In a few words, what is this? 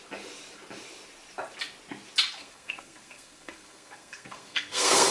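slurping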